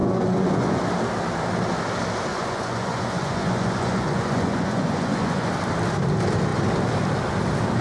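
Heavy rain pouring down steadily, a dense, even hiss of a summer downpour.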